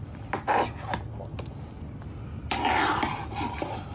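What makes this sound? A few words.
ladle stirring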